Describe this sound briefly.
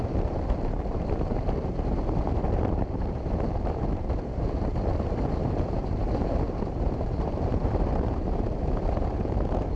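Motorcycle cruising at a steady highway speed: constant wind rush over the microphone mixed with the engine's drone.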